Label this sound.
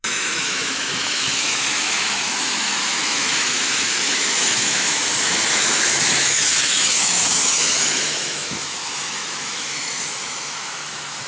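passing vehicle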